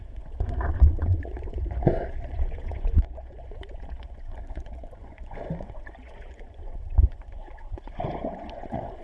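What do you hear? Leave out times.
Muffled underwater sound heard through a GoPro's waterproof housing: water swishing and gurgling with a low rumble, broken by many small clicks and knocks.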